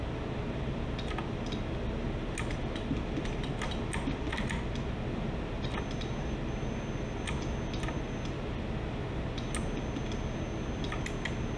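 Computer keyboard keys and mouse buttons clicking in small scattered clusters over a steady background hiss.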